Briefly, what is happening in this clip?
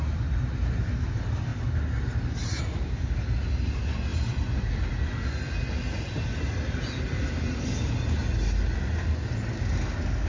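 Double-stack intermodal freight cars rolling past: a steady low rumble of steel wheels on rail, with a few brief sharper knocks.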